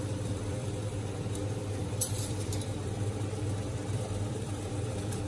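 Pot of water boiling on a gas stove under a steady low hum, with a few light clicks of the metal spoon against the pot as spaghetti is pushed down into it.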